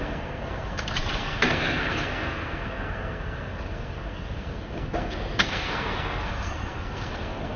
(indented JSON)
{
  "title": "berlin, friedrichstr., kontorenhaus - entry hall",
  "date": "2010-12-23 12:30:00",
  "description": "echoes and ambient in the huge entrance hall of Kontorenhaus. the building hosts agencies, small businesses, a restaurant and a hotel.",
  "latitude": "52.51",
  "longitude": "13.39",
  "altitude": "45",
  "timezone": "Europe/Berlin"
}